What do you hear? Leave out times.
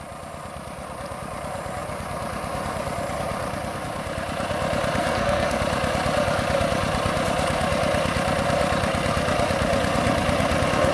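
Two-wheel hand tractor's single-cylinder diesel engine running steadily while working a paddy field.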